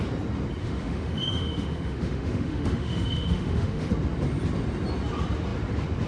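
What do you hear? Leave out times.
Oil tank wagons of a freight train rolling past over a level crossing: a steady heavy rumble of wheels on rail.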